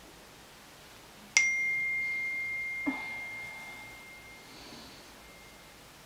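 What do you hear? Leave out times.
Phone message alert.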